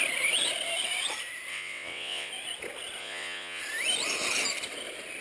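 Radio-controlled truck's motor and drivetrain whining, the pitch rising and falling again and again with the throttle, over the hiss of its tyres on the dirt.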